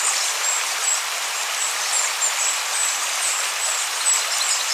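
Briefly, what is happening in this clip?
Nature ambience.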